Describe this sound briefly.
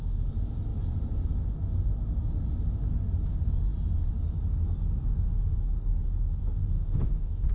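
A car driving at low speed: a steady low rumble of road and engine noise.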